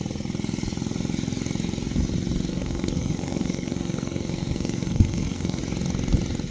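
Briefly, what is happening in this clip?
A small engine running steadily, with a few low thumps over it.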